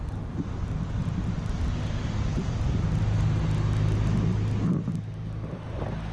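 Road traffic on the street below: a low steady engine hum under the rush of passing vehicles, the rush dropping away about four and a half seconds in.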